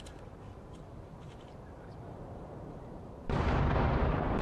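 A pair of 12-inch aerial firework shells bursting: after a few faint crackles, two sharp booms come about a second apart, each followed by a long rolling rumble.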